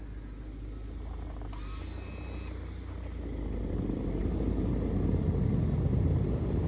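A car running and drawing nearer, its low rumble growing steadily louder through the second half.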